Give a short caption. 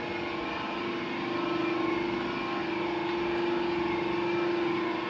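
A steady machine hum made of several held tones, with a higher tone that warbles up and down evenly.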